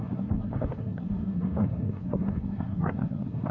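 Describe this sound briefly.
Underwater sound picked up by a submerged camera: a steady low hum with frequent irregular clicks and knocks.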